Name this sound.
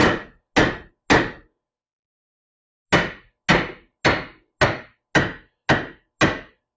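hammer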